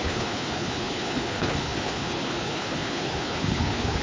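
An electric fan running in the room: a steady rushing noise.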